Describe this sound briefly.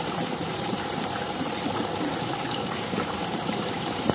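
Rain falling steadily: an even hiss with scattered sharp drop ticks.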